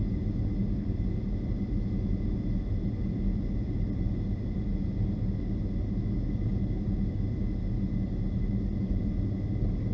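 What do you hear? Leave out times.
Inside the cabin of a Boeing 757-200, its Rolls-Royce RB211 engines run at idle while the airliner holds before takeoff. They make a steady low rumble with a constant high whine over it.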